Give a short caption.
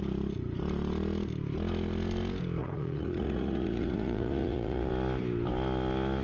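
Gas dirt bike's engine running loud while the bike is ridden.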